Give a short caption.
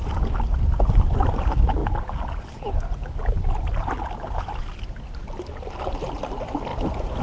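Canoe being paddled through shallow marsh water: paddle strokes swishing and dripping, with water gurgling along the hull and light clicks of the paddle against the boat. A low wind rumble on the microphone runs underneath.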